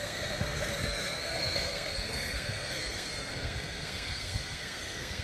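Aircraft engine droning steadily, with a faint high whine that slowly rises in pitch.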